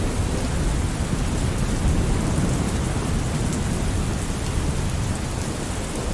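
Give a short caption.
Steady rain hissing, with deep rolls of thunder.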